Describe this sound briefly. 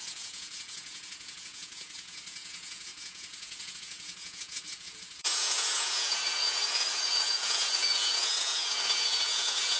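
Abrasive rubbed by hand back and forth along a rusty steel sword blade, in several short takes, to clean off the rust.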